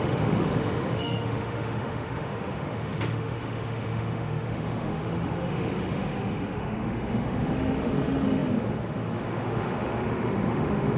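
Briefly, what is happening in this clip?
Road traffic at a roundabout: diesel lorries and cars passing.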